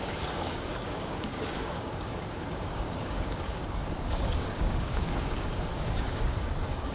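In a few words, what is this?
lake water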